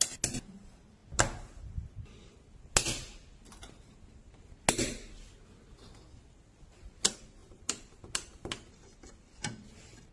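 Neodymium cube magnets snapping down one by one onto a steel plate with sharp metallic clicks. There is a quick cluster of clicks at the start, then single clicks every second or two.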